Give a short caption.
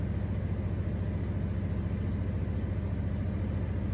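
Floatplane's engine and propeller running steadily in flight, a loud, even drone heard from inside the cabin.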